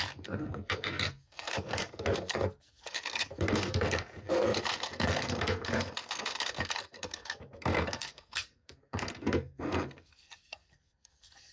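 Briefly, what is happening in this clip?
Hollow plastic Mrs. Potato Head toy being handled and taken apart: irregular clicks, knocks and scraping of plastic parts against each other and the tabletop.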